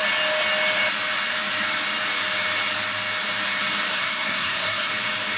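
HO scale model diesel train running toward the camera, a steady mechanical whirr with a low rumble. A held tone stops about a second in.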